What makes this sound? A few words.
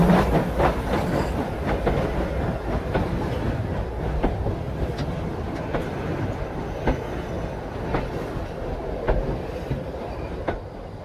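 steam locomotive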